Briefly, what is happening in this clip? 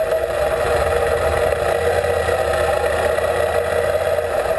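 Motorcycle engine running steadily under the rider, heard from a camera mounted on the bike, mixed with wind and road noise.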